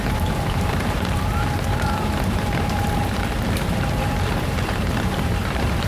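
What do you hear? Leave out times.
Steady rain falling on wet pavement, with scattered drop ticks close by and a low rumble underneath. A faint steady tone runs through it.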